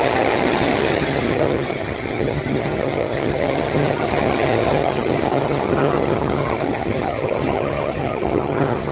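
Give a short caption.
Sea surf breaking and washing up the sand in a continuous rush, with wind buffeting the microphone.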